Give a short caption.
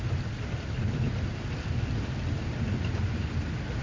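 Steady rain falling during a thunderstorm, with a low rumble of thunder underneath that swells and fades.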